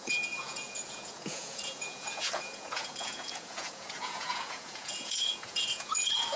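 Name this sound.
bell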